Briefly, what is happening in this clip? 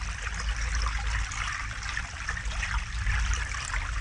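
Small forest brook flowing and trickling over a low step of stones and roots: a steady splashing babble of water.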